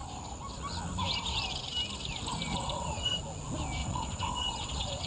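Many birds chirping and trilling at once in the bush, with short repeated whistles and lower warbling notes, over a steady high-pitched insect hum.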